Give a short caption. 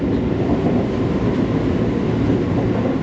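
Seibu Railway electric train running along the line: a steady rumble of wheels on rail with a faint whine, and clicks at intervals as the wheels pass over rail joints.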